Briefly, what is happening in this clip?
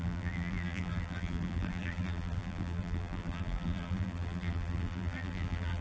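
Steady low machine-like hum, with faint distant voices calling now and then over it.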